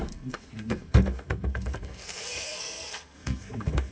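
Clicks and knocks of a radio-control transmitter's plastic case and AA batteries being handled and set down on a wooden table, with about a second of hissing rustle midway.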